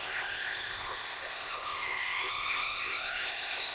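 Rotary brush on a handheld power tool spinning against a Yamaha Jupiter MX engine casing, scrubbing dirt out of its crevices. It gives a steady high hiss and a whine that slowly dips and rises in pitch.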